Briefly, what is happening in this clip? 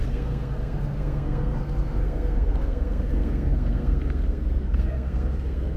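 City street ambience: a steady low rumble of passing car traffic, with indistinct voices of passers-by.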